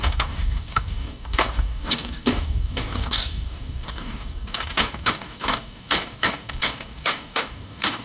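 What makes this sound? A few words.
knocking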